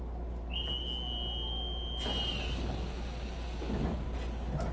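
Door-closing on a Taiwan Railway EMU700 commuter train: a steady high warning tone for about two seconds, then a burst of air hiss as the doors slide shut, followed by a couple of thuds, over the carriage's steady low hum.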